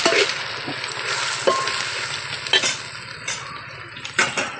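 A flat metal spatula stirs and scrapes an onion–tomato masala frying with chilli powder and ground spices in a metal pot, with a steady sizzle. A few sharp clicks come as the spatula knocks against the pot.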